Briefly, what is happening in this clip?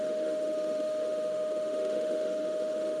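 Vacuum cleaner running with a steady whine over a rush of air, its hose nozzle held on a laptop's cooling fan to suck the dust out.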